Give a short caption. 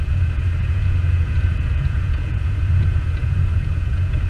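A Jeep's engine running with a steady low rumble, gradually getting quieter.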